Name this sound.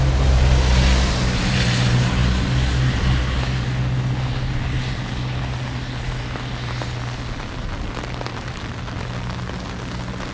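rain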